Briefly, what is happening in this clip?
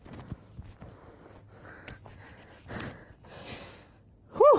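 A mountain biker breathing out and sighing, shaken after a crash, with faint footsteps and small clicks on loose rock.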